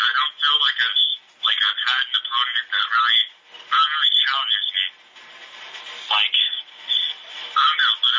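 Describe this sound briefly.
Speech only: a voice talking in phrases with short pauses, sounding thin and tinny as if over a phone line.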